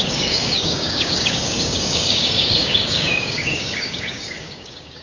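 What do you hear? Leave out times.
Nature ambience of birds chirping over a steady high hiss.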